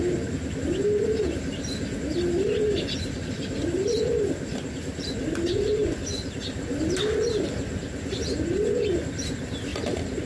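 A dove cooing over and over: about seven coos, roughly one every second and a half, each a single note that rises and falls. Faint high chirps of small birds sound behind it.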